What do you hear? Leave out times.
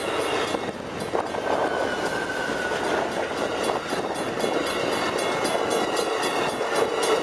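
Amtrak Pacific Surfliner locomotive horn sounding two long blasts.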